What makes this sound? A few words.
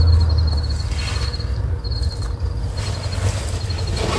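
cricket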